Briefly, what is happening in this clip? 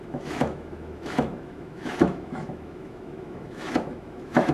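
Chef's knife slicing scallions into thin rounds on a wooden cutting board: a sharp knock of the blade on the board at each cut.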